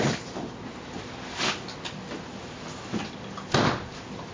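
Handling noises at a kitchen counter: a few soft knocks and a brief rustle, then one loud, sharp knock about four seconds in as a bundle wrapped in cloth is lifted out of a box.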